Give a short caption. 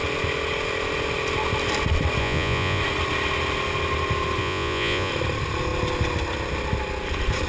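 Go-kart engine running at speed, heard from onboard.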